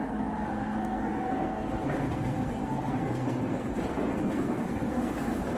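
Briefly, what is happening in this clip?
Sobu Line electric commuter train heard from inside the carriage, running at speed past another train on the next track.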